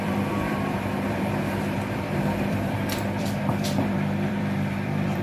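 Hoover front-loading washing machine running with excess suds in the drum, its suds-lock state, giving a steady hum. A few light clicks sound about three and a half seconds in.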